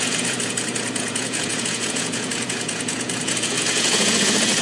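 Sewing machine running steadily, its needle stitching rapidly through grey fabric while understitching a pocket facing, then stopping abruptly at the very end.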